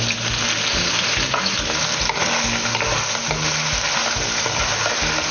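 A wooden spoon stirring thick, thickening green-corn angu in a heavy aluminium pot, over a steady sizzling hiss of cooking. The mash is starting to set and stick at the bottom of the pot.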